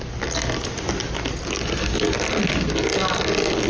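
Irregular light clicks and taps from handling a long water-filled tube with a test tube in its open end as the tube is turned upside down.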